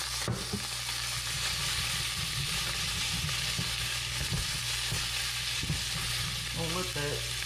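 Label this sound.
frying fish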